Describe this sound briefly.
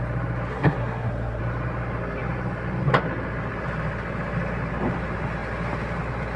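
SDLG crawler excavator's diesel engine running steadily as it digs in wet mud, with irregular sharp clanks and knocks from the digging.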